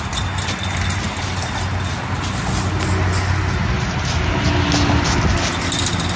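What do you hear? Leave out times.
Steady low outdoor rumble under rustling and crunching of dry fallen leaves underfoot.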